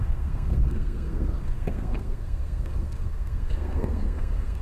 Cows on an open meadow, drinking from a mobile water supply waggon and walking on muddy ground. In the distant from the nearby street some cars passing by.
Wilwerwiltz, Weide, Kühe
Kühe auf einer offenen Weide, von einem mobilen Wasserspender trinkend und auf matschigem Grund laufend. In der Ferne von der nahen Straße die Geräusche einiger vorbeifahrender Autos.
Wilwerwiltz, prairie, vaches
Des vaches sur une prairie ouverte, buvant d’un réservoir d’eau mobile et bruits de pas sur un sol boueux. Dans le fond, on entend des voitures roulant sur la route proche.
Project - Klangraum Our - topographic field recordings, sound objects and social ambiences
3 August, 19:41